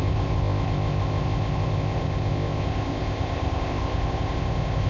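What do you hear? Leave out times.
Inside a BART legacy-fleet rail car: a steady low hum with a light rumble from the train's running equipment.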